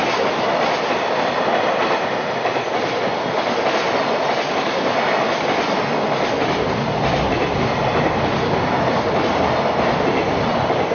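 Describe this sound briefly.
Long container freight train hauled by a JR Freight EF210 electric locomotive passing through.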